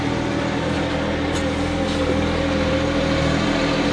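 A steady machine hum with one slightly wavering higher tone, with no knocks or breaks.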